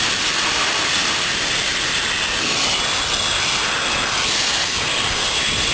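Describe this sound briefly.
Hago siphon oil-burner nozzle hissing steadily as it sprays atomised oil mist, with the hiss dipping briefly several times.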